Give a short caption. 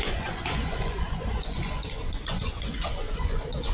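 Computer mouse and keyboard clicking at an irregular pace, single clicks and short runs of them, over a low steady hum.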